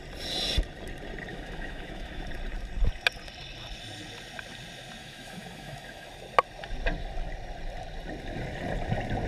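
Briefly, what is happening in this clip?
Scuba regulator breathing heard underwater.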